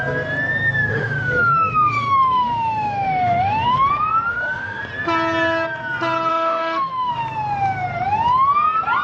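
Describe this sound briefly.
Emergency-vehicle sirens in a slow wail.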